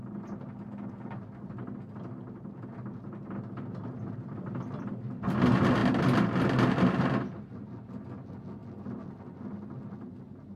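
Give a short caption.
Ride inside a small four-person Poma gondola cabin.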